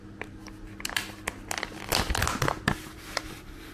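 Foil pouch of Keana rice sheet masks being pulled open by hand: the packaging crinkles and crackles in a run of sharp clicks, loudest about halfway through.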